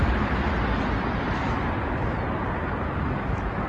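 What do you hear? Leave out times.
Cars driving across a railroad grade crossing: tyre and road noise that swells and fades.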